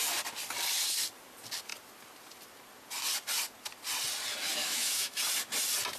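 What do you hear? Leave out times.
Old sponge and tape residue being scraped and rubbed off the metal needle retainer bar of a Brother knitting machine, through a wet tissue that softens it for removal.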